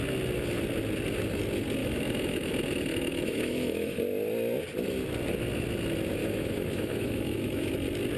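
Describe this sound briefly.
Dirt bike engine heard close up from the handlebars while riding off-road, its pitch rising and falling as the rider opens and closes the throttle.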